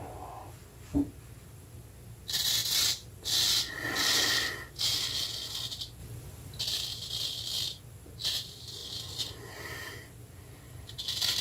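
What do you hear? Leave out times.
Straight razor scraping through lathered stubble.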